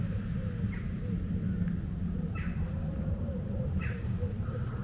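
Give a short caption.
Countryside walking ambience.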